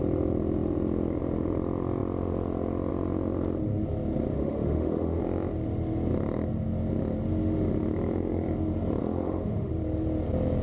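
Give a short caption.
Single-cylinder engine of a 2015 Honda Rancher 420 ATV running under load on a muddy trail, heard up close from the machine, the revs rising and falling as it rides.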